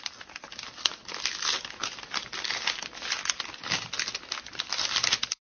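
Soft plastic film of a wet-wipes pack crinkling and crackling as its plastic flip-top lid is peeled off the adhesive. The sound cuts off suddenly near the end.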